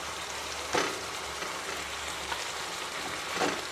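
Green cafreal masala gravy sizzling in a frying pan while pre-fried chicken pieces are pushed off a plate into it with a wooden spatula. Two brief louder knocks, about a second in and near the end, as pieces drop into the pan.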